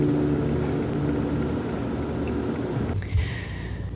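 The last chord on a nylon-string classical guitar rings out and fades away over about three seconds. It gives way to faint room tone with a soft low thump.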